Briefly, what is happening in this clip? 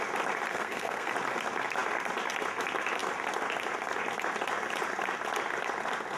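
A single sharp sound rings briefly and dies away.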